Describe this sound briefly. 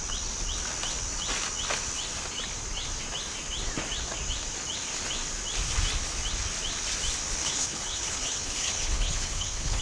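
Insects drone steadily at a high pitch.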